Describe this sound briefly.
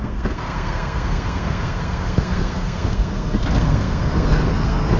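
Low, steady rumble of wind and handling noise on a handheld camera's microphone while walking, with a few scattered taps of footsteps.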